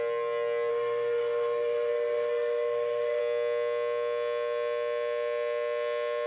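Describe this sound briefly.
Federal Signal Thunderbolt 1000T rotating horn siren, 4/5 port, sounding a loud, steady two-note chord.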